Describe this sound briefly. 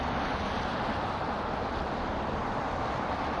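Steady waterfront ambient noise.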